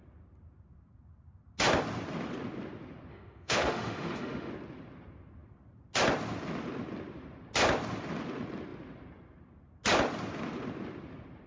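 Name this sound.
rifle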